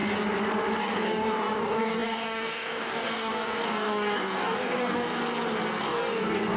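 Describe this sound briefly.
A pack of mini stock race cars running at racing speed, several engines heard at once. Their pitch rises and falls in slow swells as the cars accelerate and lift around the oval.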